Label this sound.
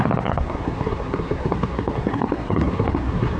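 horse hooves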